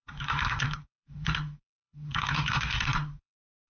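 Computer keyboard typing a word: three quick runs of keystrokes separated by short pauses.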